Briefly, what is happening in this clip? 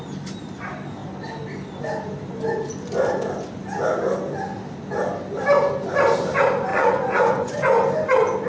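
Dogs in an animal shelter's kennels barking repeatedly.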